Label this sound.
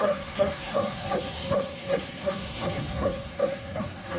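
steam locomotive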